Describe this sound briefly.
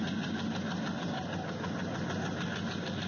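Diesel locomotive engine running hard under power at the head of a moving train, with a fast, even beat, heard together with the train's running noise from an open coach door.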